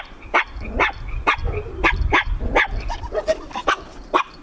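A dog barking in a quick run of short, sharp barks, about two or three a second.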